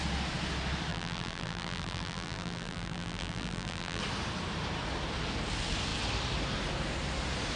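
Steady hiss of a rainy city street: traffic passing on the wet road, with rain falling.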